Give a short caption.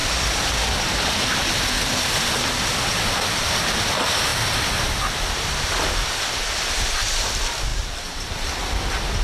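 Ocean waves surging and breaking in rough seas, with strong wind rumbling on the microphone.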